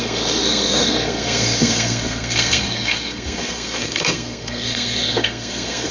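Low steady room hum with faint rustling, a few soft ticks and one sharp click near the end.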